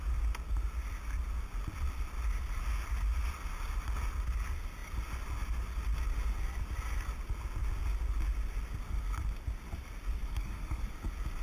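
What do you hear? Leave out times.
Wind rumbling on the camera microphone while edges hiss and scrape over packed groomed snow on a downhill run, with a few sharp clicks from the gear.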